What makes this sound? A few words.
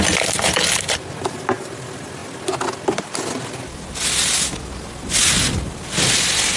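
slime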